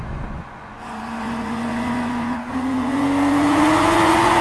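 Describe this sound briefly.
BMW M440i xDrive Coupé's inline six-cylinder petrol engine accelerating.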